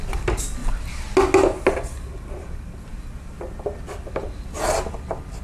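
Chalk scraping across a chalkboard in a series of short strokes, with a long ruler used as a straightedge rubbing against the board as a dashed centre line is drawn.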